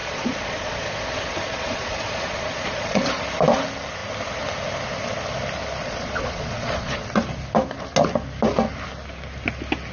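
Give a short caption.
Minced pork sizzling as it fries in a steel wok, with a wooden spatula scraping and knocking against the metal in scattered clusters of clicks.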